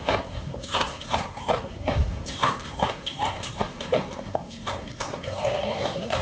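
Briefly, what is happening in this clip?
Close-miked eating.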